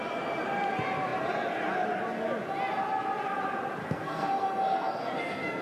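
Several voices calling and talking over one another from the pitch, heard through the broadcast's field microphones over a steady background of empty stands with no crowd noise.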